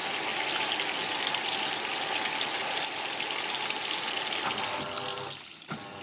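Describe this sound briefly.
Haier top-load washing machine filling, with water gushing steadily from the inlet onto a tub of towels.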